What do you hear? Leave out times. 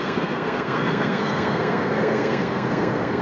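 Steel wheels of a freight train's loaded grain hopper wagons rolling past on the rails, the last wagons going by.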